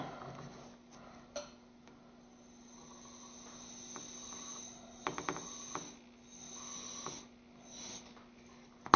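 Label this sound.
canned air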